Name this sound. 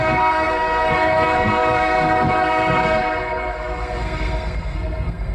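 train horn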